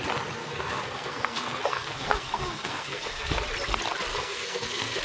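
Steady rushing of running water, with faint voices now and then.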